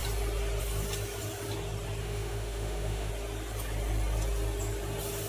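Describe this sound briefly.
Automatic breathing-filter assembly machine running: a steady low machine hum with a constant mid-pitched tone, and a few faint clicks from its pneumatic grippers and actuators.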